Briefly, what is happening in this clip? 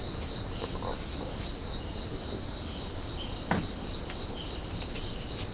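Steady high-pitched trilling of crickets.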